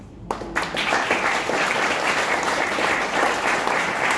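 Audience applauding: a few claps about half a second in, swelling within a second into steady applause from a roomful of people.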